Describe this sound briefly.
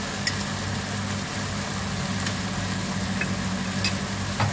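Lentils and diced potatoes sizzling as they fry in oil in a metal pot, while a spatula stirs them, scraping and knocking against the pot.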